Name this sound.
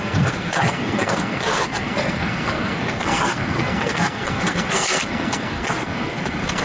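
clicks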